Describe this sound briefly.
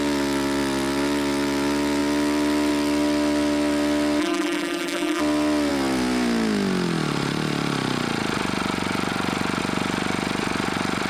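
OS FS-48 Surpass four-stroke glow engine with a 12x6 propeller running on a test stand, on crankshaft bearings that are clearly bad.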